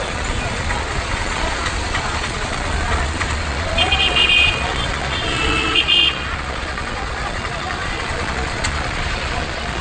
Bijapur, Central Market, Above the market
India, Karnataka, Bijapur, Market, Horn, crowd, road traffic, binaural